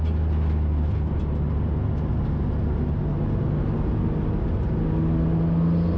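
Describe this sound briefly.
BMW E46 M3's straight-six engine, heard from inside the cabin, pulling hard on track with revs climbing.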